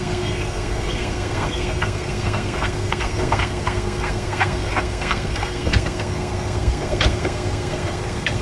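Scattered light clicks and taps of small parts being handled on an electric chainsaw's plastic housing as its chain tensioner is worked, over a faint steady hum.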